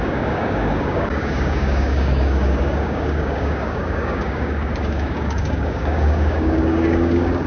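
Road traffic noise on a city street, with the low rumble of a passing vehicle's engine swelling twice, and a short higher tone near the end.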